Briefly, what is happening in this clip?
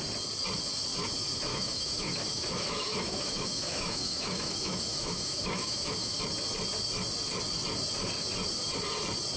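Steam hissing in the cab of a 1925 La Meuse steam locomotive.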